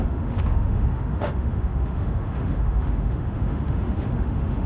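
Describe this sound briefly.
Outdoor urban ambience while walking: a steady low rumble, like distant traffic.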